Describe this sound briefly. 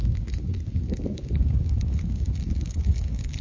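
A pile of dry leaves burning in open flame, crackling with many small irregular snaps, over a steady low rumble of wind on the microphone.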